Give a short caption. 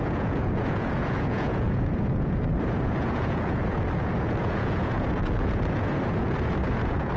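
Wind noise from airflow rushing over the onboard camera of an RC glider in unpowered flight.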